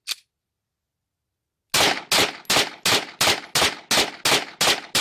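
Two short clicks, then about two seconds in a 9mm Beretta 92FS-pattern pistol (a Pakistani-made A-plus copy) starts rapid semi-automatic fire. The shots come evenly at about three a second, around ten of them, each with a short ringing tail.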